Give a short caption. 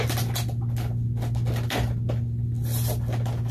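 Packaging being handled and opened by hand: irregular clicks, crackles and knocks, some sharp, scattered throughout, over a steady low hum.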